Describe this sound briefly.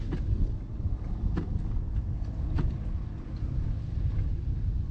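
Wind rumbling on the microphone of a camera on a moving bicycle, with scattered sharp clicks and rattles from the bike as it rolls along the path.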